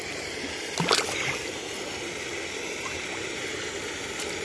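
A small pirarara (redtail catfish) going back into the lake with a splash about a second in, over a steady sound of running water.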